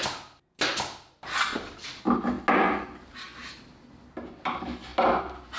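Screwdrivers set one after another into drilled holes in a plywood rack, their handles and shanks knocking on the wood: a string of about a dozen separate wooden clunks, the loudest a little under halfway.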